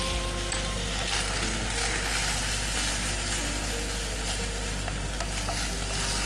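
Fried rice sizzling in a wok on a gas flame as a wooden spatula stirs and tosses it, with a few scrapes and knocks of the spatula against the pan.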